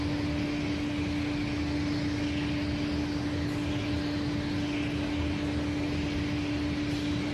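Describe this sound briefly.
Aschersleben SZ 2000x1500x9000 slideway grinding machine running and grinding a workpiece with its tilted grinding head: a steady hum with an even hiss over it.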